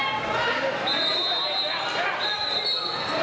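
Voices of spectators and coaches calling out around a wrestling mat in a gymnasium. Two long, high-pitched steady tones, each about a second long, sound a little after half a second in and again near the end.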